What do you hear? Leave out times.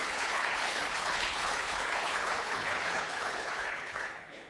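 Audience applauding.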